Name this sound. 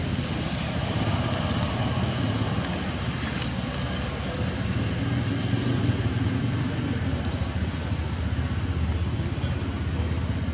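ambient rumble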